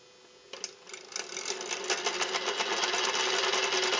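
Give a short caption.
Hyper9 electric motor turning an outboard's gearcase and propeller out of the water.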